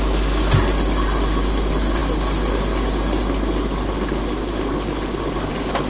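Tomato-sauce pork stew simmering in a lidded pan on a portable gas stove: a steady bubbling hiss. A single small knock comes about half a second in.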